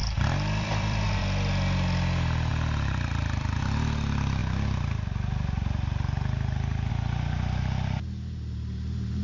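Trials motorcycle engine revving hard as the bike is pushed and ridden up a climb, its pitch rising and falling with the throttle. Near the end the sound cuts suddenly to a quieter engine running.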